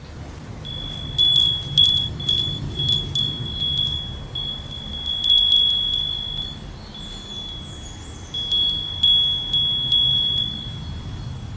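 Small brass bells on a hanging string of painted wooden beads, ringing in irregular clusters of clear, high strikes as the string sways, over a steady low rumble.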